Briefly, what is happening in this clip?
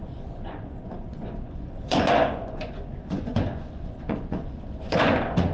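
Foosball table in play: irregular sharp clacks and knocks as the ball is struck by the plastic men and the rods bang.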